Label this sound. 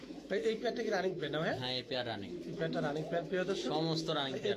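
pigeon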